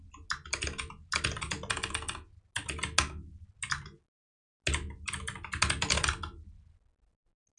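Typing on a computer keyboard: quick runs of keystrokes with a short pause about halfway, dying away shortly before the end.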